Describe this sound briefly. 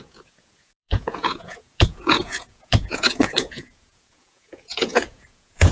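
Screwdriver and pick scraping and clicking against the steel bore of a hydraulic cylinder gland as old seals are pried out, short crunches and scrapes at irregular intervals.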